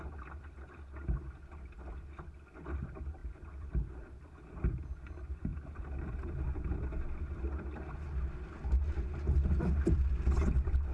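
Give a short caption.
Wind buffeting the microphone and water rushing along the hull of a Thistle sailing dinghy under way, with scattered knocks and clicks from the boat's gear.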